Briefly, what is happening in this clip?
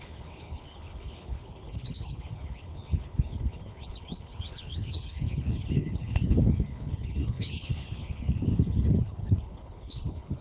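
Several wild birds singing and calling.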